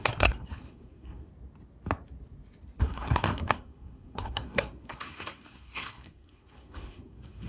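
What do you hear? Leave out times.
Paper and packaging crinkling and rustling as a LEGO minifigure pack and its checklist leaflet are handled, in irregular bursts, with a few sharp clicks of small plastic pieces between.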